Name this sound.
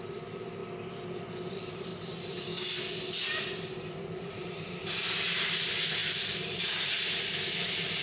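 air gun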